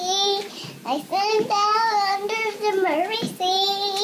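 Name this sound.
child singing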